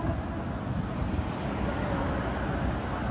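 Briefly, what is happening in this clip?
Steady road rumble of a hand-pulled rickshaw's wheels rolling on asphalt, with city traffic passing.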